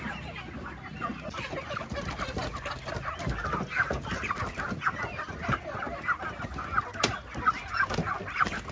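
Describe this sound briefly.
A crowded flock of live broiler chickens clucking and squawking without pause as they are caught and handled, with wings flapping and a few sharp knocks.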